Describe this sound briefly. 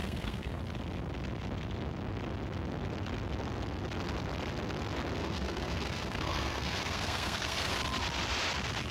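Tornado winds blowing hard past a highway overpass, a steady, deep rush of wind buffeting the microphone.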